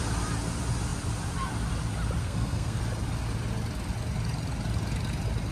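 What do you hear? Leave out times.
Small waves washing onto a sandy beach.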